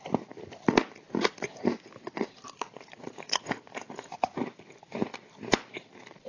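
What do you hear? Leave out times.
Mouth chewing and crunching crumbly shortbread cookies close to the microphone: a dense, irregular run of sharp crackly crunches and wet chewing.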